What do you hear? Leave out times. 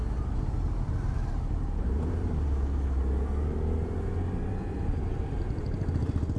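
Suzuki Hayabusa's inline-four engine running at steady moderate revs while the bike is ridden, with wind noise on the microphone.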